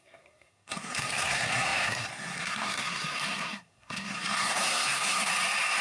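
Battery-powered Thomas the Tank Engine toy train's small electric motor and wheels running on plastic track with a steady whirr. It starts suddenly about half a second in, cuts out briefly around three and a half seconds in, and comes back louder and steadier.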